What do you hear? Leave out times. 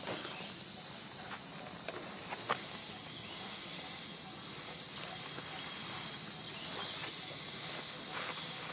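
A steady, high-pitched insect chorus fills the background without a break, with a few faint clicks and rustles scattered through it.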